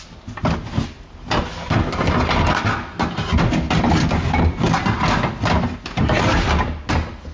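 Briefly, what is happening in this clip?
Stainless steel pots and lids clanking and knocking as they are rummaged through and pulled out of a kitchen cupboard.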